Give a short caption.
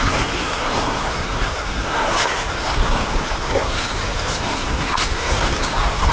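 Shallow stream flowing steadily over its bed.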